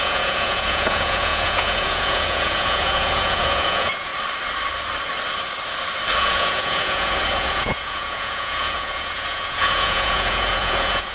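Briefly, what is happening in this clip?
Band saw mill running steadily, its blade noise rising each time a rubberwood plank is pushed through the cut.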